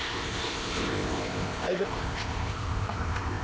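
Steady low rumble of motor vehicles and traffic, with a short spoken word in the middle.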